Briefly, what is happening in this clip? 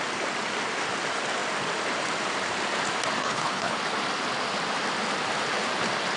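Steady rushing of a shallow mountain stream pouring over rocks.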